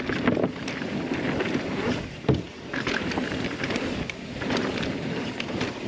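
Mountain bike descending a downhill dirt trail: wind rushing over the microphone, tyres on dirt and a steady rattle of clicks from the bike over rough ground, with one sharp knock about two and a half seconds in.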